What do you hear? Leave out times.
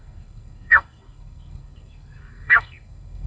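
Francolin (teetar) calling.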